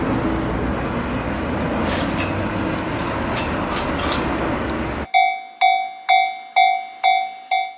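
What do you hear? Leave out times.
A Hankyu electric train runs past over the level crossing and moves away. Its rumble slowly fades.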